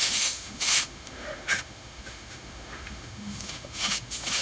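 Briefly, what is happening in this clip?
Foam brush scrubbing oil-based primer onto a rough, rusty cast iron drain pipe.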